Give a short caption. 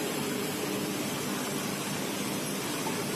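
Steady plant noise of a steel melt shop during a furnace tap of molten metal into a ladle: a continuous loud hiss over a steady low machinery hum.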